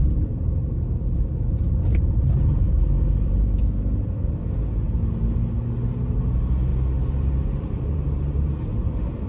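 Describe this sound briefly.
Car driving at low speed, heard from inside the cabin: a steady low rumble of engine and tyres on the road.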